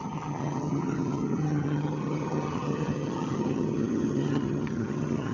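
Off-road 4x4 vehicle engine running under way. Its revs rise and fall about half a second in, then hold steady, over a constant rumbling noise.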